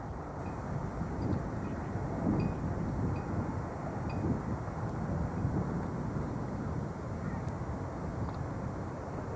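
Steady outdoor rumble of wind on the camcorder microphone, mixed with distant traffic.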